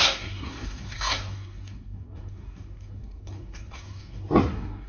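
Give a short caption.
Handling noise from goods being packed or unpacked: a run of rustling and scraping bursts with knocks.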